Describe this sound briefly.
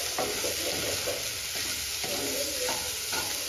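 Fried rice sizzling in a nonstick frying pan as a slotted wooden spatula stirs it.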